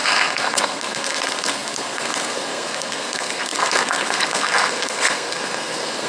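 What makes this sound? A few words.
sleet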